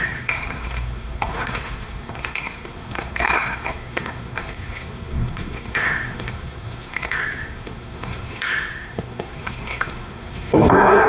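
An adjustable wrench clinks against the aluminium body of a Keihin carburettor as the choke plunger nut is worked loose. There are sharp metal clicks about once a second, several with a brief ring, and a louder rough scrape near the end.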